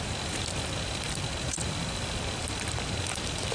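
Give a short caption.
Gray squirrel rummaging and eating in a plastic tray of mixed birdseed.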